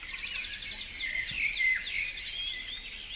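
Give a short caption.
Many songbirds chirping and trilling at once, their songs overlapping in a steady chorus.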